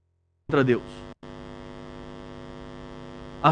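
Electrical mains hum, a steady buzz of many evenly spaced tones, coming in after a moment of dead silence when the audio feed cuts back in. A man's voice starts near the end.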